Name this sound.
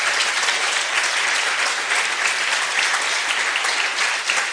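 audience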